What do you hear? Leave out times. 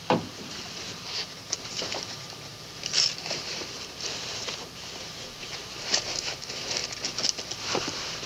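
Rustling and small clicks of a beaded handbag being opened and searched through by hand.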